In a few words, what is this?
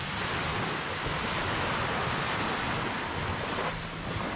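ocean waves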